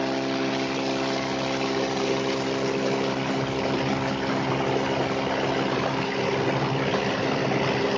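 Beechcraft S35 Bonanza's six-cylinder Continental IO-520 engine and propeller running at full takeoff power on the takeoff roll, a steady drone. A rush of air builds beneath it as the plane gathers speed.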